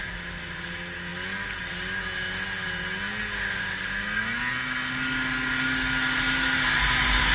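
Arctic Cat 700 snowmobile engine running under throttle through deep powder, its pitch wavering at first, then rising about four seconds in and holding before easing off near the end. A rushing noise of wind and snow swells toward the end.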